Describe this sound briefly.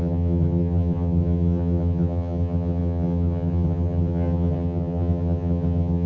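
Steady low hum of an empty room.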